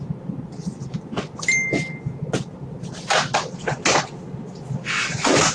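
Scattered clicks, knocks and rustling from off-camera handling, with a short high beep about one and a half seconds in and a longer rustling burst near the end.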